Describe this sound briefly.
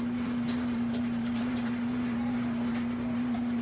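A steady low hum runs throughout, with a few separate sharp knocks of a kitchen knife on a wooden cutting board as a green bell pepper is cut.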